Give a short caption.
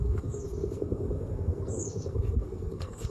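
Small woodland birds chirping and singing: a scatter of short high chirps and quick downward-sliding notes, with irregular low rumbles underneath.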